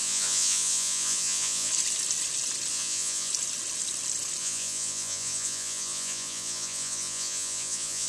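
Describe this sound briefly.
Buttermilk-battered sole fillet strips deep-frying in hot oil: a steady sizzle that slowly quietens.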